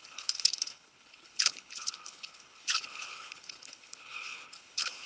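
Spinning reel cranked in a steady retrieve, a faint whirr that rises and falls with each few turns of the handle, broken by four sharp clicks.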